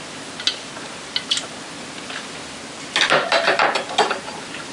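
A metal fork and knife clicking lightly a few times, then a quick run of metallic clinks and clatter about three seconds in as they are laid down on a kitchen counter.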